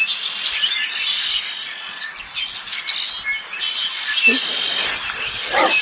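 Several wild birds chirping and singing: many short, high calls overlapping. Near the end a person's voice breaks in, louder than the birdsong.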